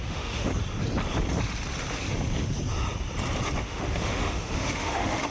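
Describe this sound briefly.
Wind rushing over an action camera's microphone during a fast downhill mountain bike descent, with the tyres rolling over dirt and gravel and the bike rattling and knocking over bumps.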